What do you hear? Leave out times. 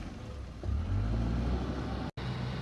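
Komatsu D31P bulldozer's diesel engine running steadily under load.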